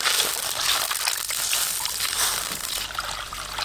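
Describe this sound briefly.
Food sizzling in hot oil in a steel wok, with a metal spatula scraping and clinking against the pan as it is stirred.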